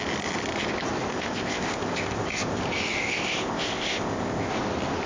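Hand-stitching leather: a sail needle pushed through the leather and tarred hemp thread drawn through the stitch holes, giving a run of small clicks and short scratchy rasps, the longest just under a second long about three seconds in. The stitching sounds stop a little past four seconds.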